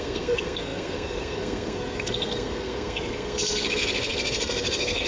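Small songbirds calling with scattered short high chirps. About two-thirds in, a fast, even trill of roughly ten notes a second runs for nearly two seconds and is the loudest sound. A steady low hum sits underneath throughout.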